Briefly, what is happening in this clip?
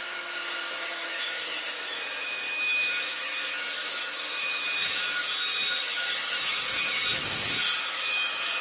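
Evolution Evosaw 355 metal-cutting chop saw with its 355 mm carbide-tipped blade sawing through 25 × 50 mm steel box section.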